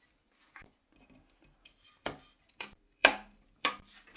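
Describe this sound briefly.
Small clicks, taps and clinks of hands handling and fitting parts on a painted tin toy control box, with plastic indicator lenses pressed into its side. The sounds come scattered and irregular.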